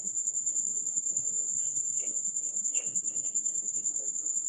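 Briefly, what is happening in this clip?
Steady, unbroken high-pitched insect drone, over faint scattered clicks and a low background murmur.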